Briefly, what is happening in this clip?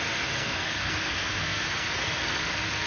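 Sawmill band saw running steadily as it cuts lengthwise through a huge cedar log, a loud, even, hissing machine noise.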